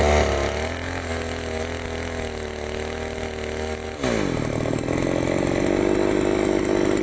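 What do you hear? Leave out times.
Baumr-Ag SX72 two-stroke chainsaw cutting through a log at full throttle, its engine note steady under load.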